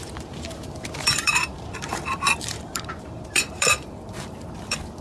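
Handling of metal dishes or lids: a string of sharp ringing clinks and clanks, the loudest pair about three and a half seconds in.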